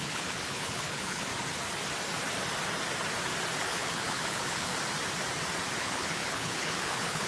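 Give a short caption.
Steady, even rush of running water from a stream, with no breaks or changes.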